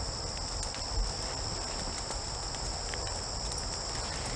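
Crickets chirping steadily at night, a continuous high trill, with a couple of faint soft ticks about a second in.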